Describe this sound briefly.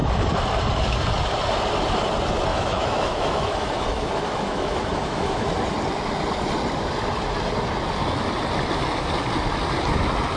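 Steady rush of water pouring out of a drainage outlet pipe into a river.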